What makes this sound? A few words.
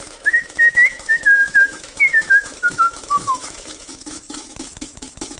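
whistling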